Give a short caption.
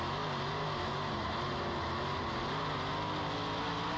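Dirt modified race car's V8 engine at racing speed, heard from inside the cockpit.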